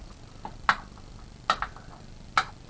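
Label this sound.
ticking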